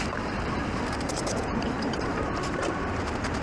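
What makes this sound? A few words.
restaurant ambience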